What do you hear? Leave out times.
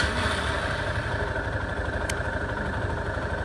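Yamaha XT250 Serow motorcycle's single-cylinder four-stroke engine idling steadily with an even, rapid low pulse.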